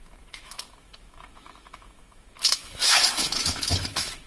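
Plastic cheese packaging crinkling as it is handled, with scattered crackles at first and then a louder burst of crackling a little past halfway, with a light knock in the middle of it.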